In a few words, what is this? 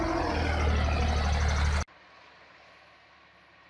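truck engine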